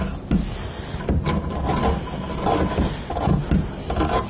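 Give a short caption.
Nylon ratchet-type fan mounting ties being pushed through an electric cooling fan's plastic frame and an aluminium radiator's fins: faint, irregular rubbing with small clicks.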